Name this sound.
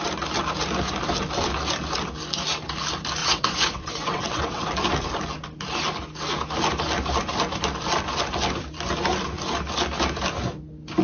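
concrete mixing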